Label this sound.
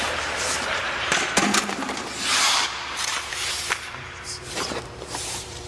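hockey pucks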